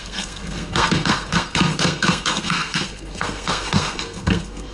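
Knife chopping on a cutting board: a quick, slightly uneven run of sharp chops, about four a second, starting about a second in.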